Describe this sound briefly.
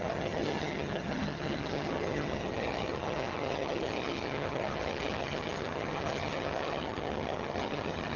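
Amtrak passenger train led by P42DC diesel locomotives sounding its horn in a few short blasts over a low engine rumble.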